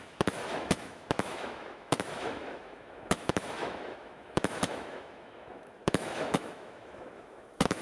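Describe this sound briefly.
A 49-shot, 20 mm Hyperglow consumer firework cake firing shot after shot.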